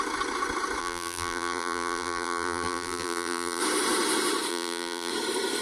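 Radio-controlled 1:14-scale Mercedes truck hauling a loaded low-loader trailer over gravel, with a steady engine-like running sound that gets somewhat louder about halfway through.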